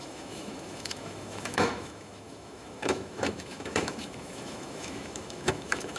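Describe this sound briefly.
Plastic push-pin retainers being pressed into a car's plastic radiator cover.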